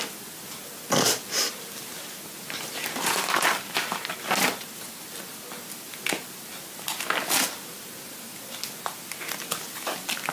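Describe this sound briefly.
Clear plastic sheet-protector pages in a ring binder crinkling as they are turned one after another, with irregular sharp crackles.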